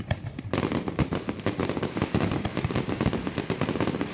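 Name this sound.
fireworks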